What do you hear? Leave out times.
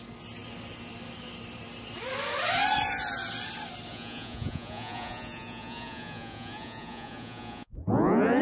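Micro brushless quadcopter with Emax RB1306 4000 kV motors whining in flight, its pitch wavering up and down with throttle.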